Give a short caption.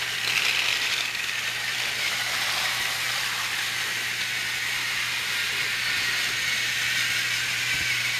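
Battery-operated TrackMaster motorized toy trains running on plastic track: a steady high whir of the small motors and gearing, with the plastic wheels rattling along the rails.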